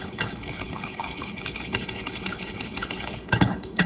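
Wire whisk beating egg wash in a glass bowl, the wires clicking and tapping quickly against the glass, with a few louder knocks near the end.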